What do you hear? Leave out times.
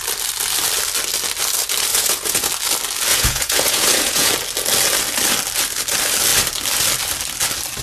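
Thin clear plastic packaging crinkling steadily as a bundle of small plastic bags of diamond painting drills is unwrapped and handled, with many small crisp crackles throughout.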